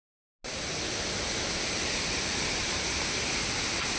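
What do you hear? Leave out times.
Steady rush of water cascading over rocks, a continuous even hiss.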